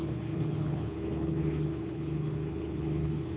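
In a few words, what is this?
hum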